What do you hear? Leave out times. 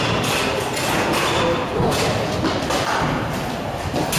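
Kick scooters rolling and knocking on concrete ramps: a run of thuds and clatters that echo in a large hall.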